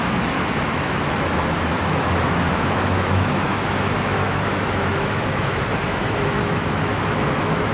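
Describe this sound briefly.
Steady city road traffic: car and bus engines and tyre noise from a busy street.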